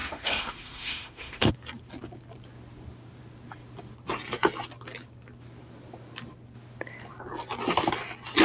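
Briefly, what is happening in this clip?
Paper being handled and shifted.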